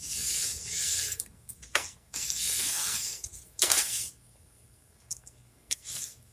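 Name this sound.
rustling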